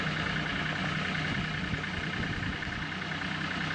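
Bobcat E35 mini excavator's diesel engine idling steadily.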